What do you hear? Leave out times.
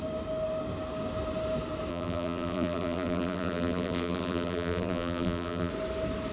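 PKP Intercity PESA Dart electric multiple unit passing close along the platform: a steady rumble of wheels on rails that grows louder as the cars go by.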